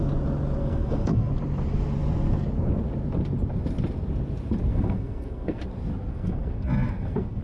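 Steady low mechanical hum of the boat's motor, its steadiest tone stopping about two and a half seconds in, with scattered knocks and clicks as fish are handled on the deck.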